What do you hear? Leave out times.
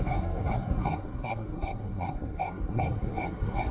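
Wind rushing over the camera microphone of a paraglider in flight.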